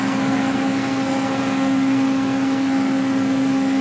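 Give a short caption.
Engine-driven generator set running steadily.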